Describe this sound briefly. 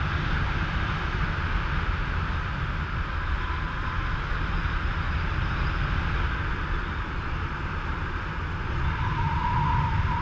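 Wind rushing over the camera microphone of a paraglider in flight.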